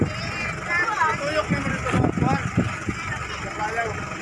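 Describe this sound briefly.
Voices talking in snatches over the steady drone of an outrigger fishing boat's engine.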